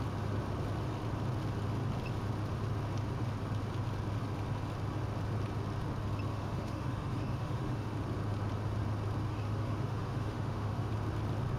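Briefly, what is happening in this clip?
Steady road and engine noise inside a car's cabin at expressway speed: a constant low drone under an even rush of tyre and wind noise.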